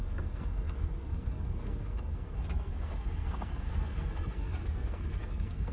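Steady low rumble of a car being driven slowly, its engine and tyre noise running on without change.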